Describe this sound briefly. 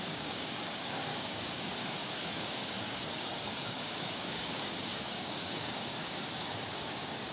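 Muddy river floodwater rushing in a steady, loud noise with no pauses.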